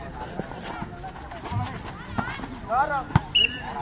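A volleyball rally: hands slapping the ball a few times, the sharpest hit about three seconds in, with short shouts from the players.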